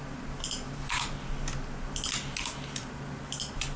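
Computer keyboard keystrokes: about eight scattered key clacks as Blender shortcuts are pressed, the loudest about a second in, over a faint steady low hum.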